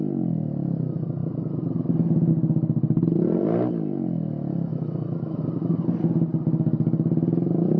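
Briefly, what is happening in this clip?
Peugeot Speedfight 125 scooter's 125cc single-cylinder engine revved through a Lextek CP8C aftermarket silencer, rear wheel spinning free on the stand.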